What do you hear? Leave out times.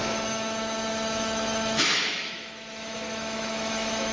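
Large 2200-ton injection moulding machine running, a steady machine hum made of several constant tones.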